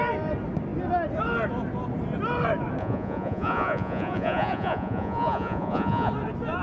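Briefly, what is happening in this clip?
Several voices calling and shouting over one another on a soccer field, players and sideline onlookers, over open-air field noise.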